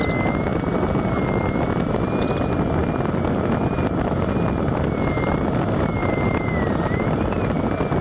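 Loud steady rush of air around an LS4B glider's cockpit canopy in flight, with the variometer's thin audio tone slowly wavering up and down in pitch, and a few brief hisses.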